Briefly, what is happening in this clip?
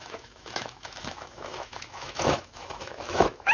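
Paper and plastic packaging crinkling and rustling in irregular bursts as a parcel is unwrapped by hand, with pink tissue paper being pulled out.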